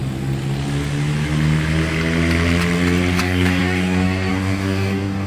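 A motor engine drones steadily as it passes, its pitch shifting slowly, over a soft hiss. There is one faint tick about midway.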